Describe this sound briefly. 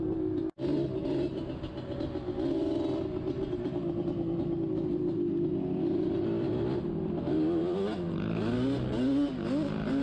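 Yamaha Banshee ATV's two-stroke twin engine running under way on a dirt road, its note mostly steady.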